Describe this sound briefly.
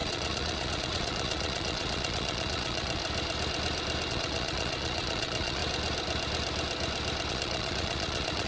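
Sewing machine running steadily at speed, a fast, even stitching clatter without pause.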